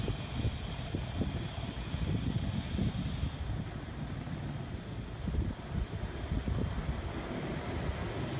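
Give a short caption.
Car driving off and passing street traffic, a steady outdoor traffic sound with wind buffeting the microphone in irregular low thumps.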